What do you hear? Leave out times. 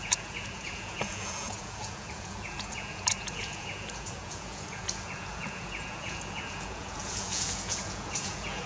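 Forest ambience.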